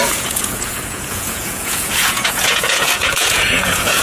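Metal tongs clicking and scraping on aluminium foil and a foil tray as bread pizzas are lifted off a foil-lined griddle, with foil crinkling. A couple of sharp clicks come near the start, and a dense run of clicks and scrapes comes from about two to three and a half seconds in.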